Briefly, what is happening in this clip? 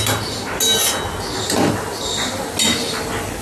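Steel wire-mesh skimmer and spatula clinking and knocking against a steel kadai while fried shakkarpare are scooped out of hot oil: about half a dozen sharp metal clinks at irregular intervals, over a faint hiss of frying oil.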